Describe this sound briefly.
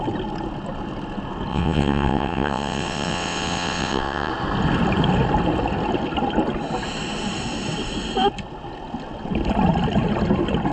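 Scuba diver breathing through a regulator underwater: a hissing inhale through the demand valve.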